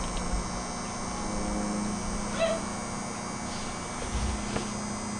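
A short, high-pitched animal cry about two seconds in, over a steady low hum.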